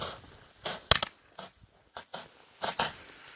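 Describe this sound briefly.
A 60-shot Roman candle.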